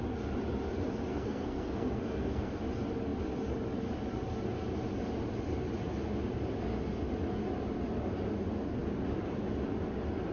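Osaka Metro 22 series subway train running steadily, heard from inside the passenger car: a continuous rumble of wheels on rails with a faint steady whine over it.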